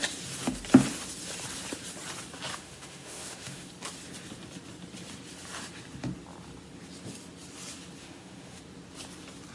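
Fingers and a paper wipe rubbing and pressing on a phone's plastic screen protector, with soft clicks and taps; the loudest tap comes about half a second in, then scattered light ticks.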